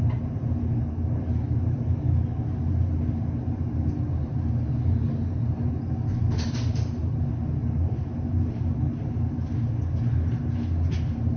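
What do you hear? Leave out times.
A steady low mechanical hum that starts abruptly, with a few faint clicks and light taps on top.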